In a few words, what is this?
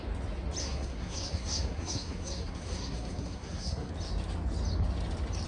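sparrow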